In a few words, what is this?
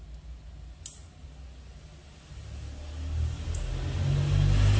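engine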